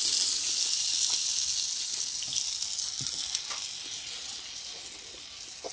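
Butter sizzling in a frying pan under a flour tortilla: a soft, high hiss that slowly fades, with a few faint light clicks.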